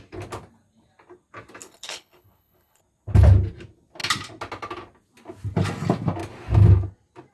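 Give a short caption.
Screwdriver clicks and rattling plastic as the housing of a portable embroidery machine is unscrewed and its side cover taken off, with heavy thumps as the machine is tipped and set back on the wooden bench.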